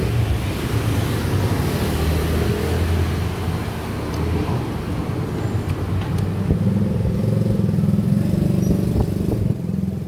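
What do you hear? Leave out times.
Street traffic: motor vehicle and motorbike engines running and passing.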